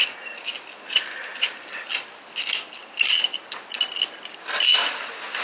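Irregular light metallic clinks and clicks of a washer and nut being handled and fitted onto a long half-inch bolt by hand, with a louder cluster about three seconds in and another near five seconds.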